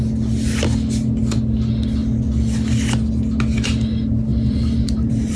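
Magic: The Gathering trading cards being slid off the front of a hand-held stack and tucked behind, one at a time. Each card makes a faint, short papery scrape, about once a second, over a steady low hum.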